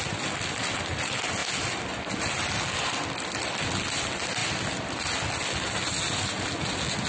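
Clear plastic wrapping crinkling and rustling as hands press and handle a packet of folded fabric pieces, with irregular small crackles.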